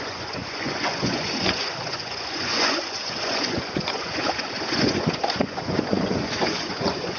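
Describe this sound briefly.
Wind buffeting the microphone and water rushing past a small moving boat, uneven and gusty, with a steady high hiss underneath.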